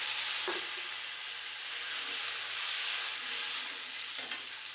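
Water poured onto hot oil and browned onions in a karahi, giving a loud, steady sizzle as the water meets the oil. A metal ladle clinks against the pan about a second in and again near the end.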